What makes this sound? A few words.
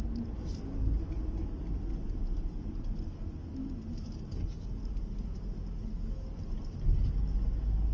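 car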